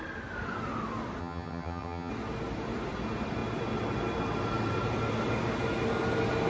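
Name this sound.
subway train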